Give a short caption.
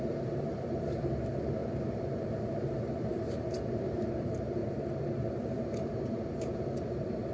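Kitchen knife carving lengthwise grooves into a peeled carrot on a wooden chopping block: light scrapes and scattered clicks.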